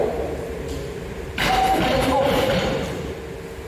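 A sudden knock about one and a half seconds in, as a cricket ball is struck against wooden stumps to put down the wicket in a run-out of the non-striker. It echoes briefly in a large hall, with voices over the tail.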